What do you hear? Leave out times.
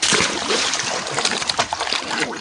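Live catfish thrashing in a net in a basin of water as hands grab at them: irregular sloshing and splashing with sharp wet slaps, in uneven bursts with a couple of quieter lulls.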